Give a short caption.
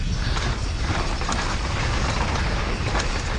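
Downhill mountain bike running fast over a dry, stony dirt trail. Tyres rumble over loose rock and the chain and frame rattle in a dense, irregular clatter over a steady low rumble.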